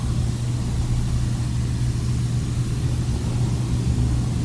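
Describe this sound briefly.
Room tone: a steady low hum with a faint hiss, unchanging throughout.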